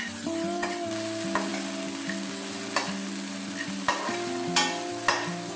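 Onions, carrots and green peas sizzling in oil in a non-stick kadai while a metal slotted spatula stirs them. The spatula scrapes and knocks against the pan about six times, loudest about five seconds in.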